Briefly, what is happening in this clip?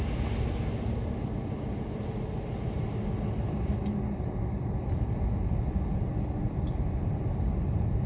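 Road noise heard inside a car driving on a snow-covered road: a steady low rumble of tyres and engine.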